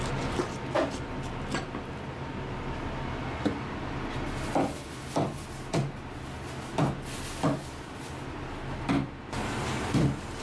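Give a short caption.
Kitchen knife working through a flathead fish on a plastic cutting board over a steady background hum.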